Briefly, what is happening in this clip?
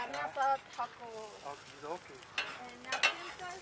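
Close handling of a plate of tacos while eating: scattered sharp clicks and scrapes of plate and cutlery near the microphone, over faint background voices.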